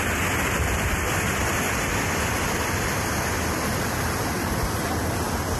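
Steady rushing noise of wind and sea by the harbour, with a fluttering low rumble from wind on the microphone and no distinct events.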